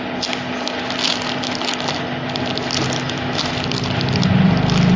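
Plastic bag crinkling and crackling in short, scattered bursts as a bagged squishy toy is handled and squeezed. About four and a half seconds in, a steady low hum swells up and becomes the loudest sound.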